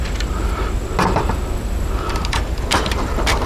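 9mm cartridges being pressed one at a time into a 20-round Hi-Point 995 carbine magazine: a series of sharp, irregularly spaced clicks as each round seats.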